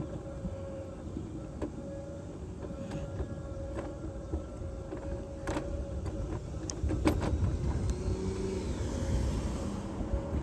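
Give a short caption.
Power wheelchair driving along a concrete sidewalk: a steady motor whine over the low rumble of the wheels, with scattered sharp clicks and knocks as it rolls.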